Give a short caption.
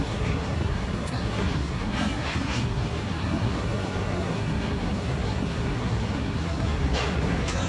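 Freight cars of a manifest train, covered hoppers, rolling past: a steady rumble of steel wheels on rail.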